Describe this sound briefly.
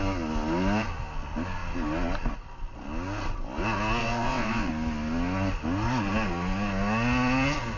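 KTM 150 two-stroke dirt bike engine revving up and down over and over as it is ridden, its pitch rising and falling with each throttle change.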